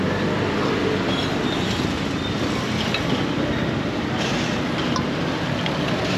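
Steady roadside traffic noise and street bustle, with a few faint light clicks about two and a half and four and a half seconds in.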